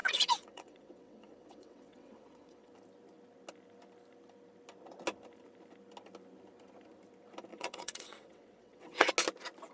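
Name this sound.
rotary tool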